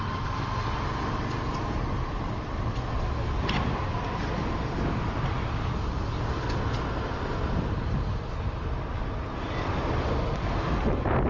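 Steady wind rush and road noise from riding a Suzuki Access 125 scooter.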